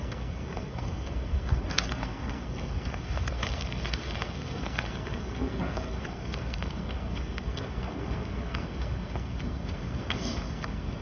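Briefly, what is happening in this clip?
Raccoon dog (tanuki) lapping water from a puddle: a run of small, irregular clicks as it drinks, over a steady low rumble.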